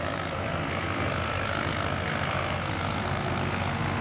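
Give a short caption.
Fiat 640 tractor's four-cylinder diesel engine running steadily under load as it belt-drives a wheat thresher, the threshing drum and fan whirring together with it in a continuous mechanical din.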